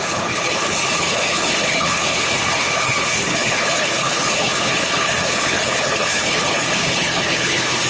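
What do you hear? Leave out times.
Fire engine's motor running steadily.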